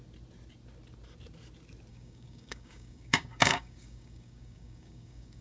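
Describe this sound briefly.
Plastic-gloved hands handling a pleated three-ply disposable face mask: faint crinkling and rustling of the mask fabric and gloves.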